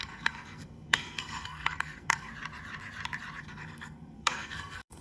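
Metal spoon stirring thick tomato pizza sauce in a ceramic bowl, scraping against the bowl with a few sharp clinks.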